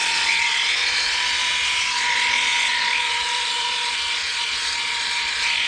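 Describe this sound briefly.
Grooming tools handled on a table: light quick clicks.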